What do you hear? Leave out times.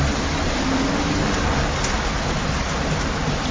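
Steady rain falling.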